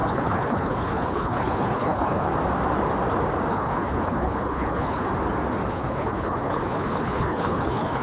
Contención Island Day 79 outer southeast - Walking to the sounds of Contención Island Day 79 Wednesday March 24th
The Drive Moor Crescent Little Moor Highbury Mildmay Road Brentwood Avenue Tankerville Terrace
Cordons espaliers and pleaches
an orchard of pruning
a blue tit flies through
Neatened trees
against the fence
the tumble of water tank compost bin and bug hotels
Gavin May Queen Howgate Wonder
Ouillin’s Gage
Vranja Quince
England, United Kingdom, March 2021